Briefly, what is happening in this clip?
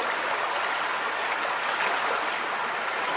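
Steady rush of a flowing stream.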